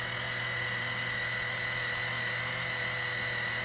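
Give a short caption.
Small electric oil-extractor pump buzzing steadily as it sucks engine oil out through a hose.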